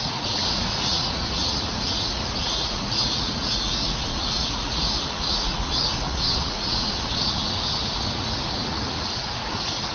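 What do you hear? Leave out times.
Insects chirring in a steady, high-pitched, rapidly pulsing chorus over a low background hum.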